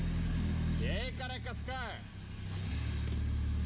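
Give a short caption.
Turbocharged Volkswagen Gol's engine heard from inside the cabin, driven at low speed with the revs rising and falling.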